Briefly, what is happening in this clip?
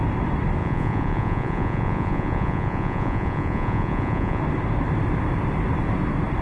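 Electric commuter train running, heard from inside the carriage: a steady low rumble with a faint steady whine over it.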